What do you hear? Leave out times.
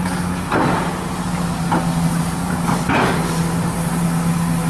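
Komatsu PC200-7 excavator's diesel engine running with a steady hum as it loads soil into a dump truck.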